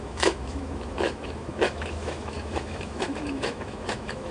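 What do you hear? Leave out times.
A person biting and chewing crispy fried tofu.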